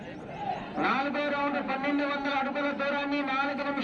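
A man's voice calling out in one long, drawn-out tone held on a nearly level pitch, starting about a second in, with crowd noise underneath.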